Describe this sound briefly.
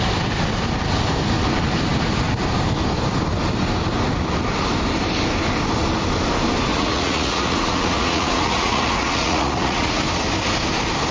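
Airbus A350-900's twin Rolls-Royce Trent XWB turbofans at takeoff thrust: a loud, steady jet roar through the takeoff roll and climb-out.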